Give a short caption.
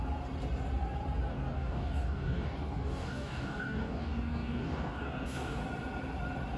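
Bombardier T1 subway train pulling out of the station.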